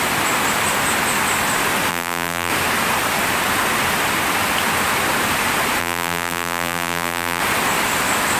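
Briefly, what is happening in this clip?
Water of a shallow forest stream pouring over a low, wide cascade, a steady, even rush.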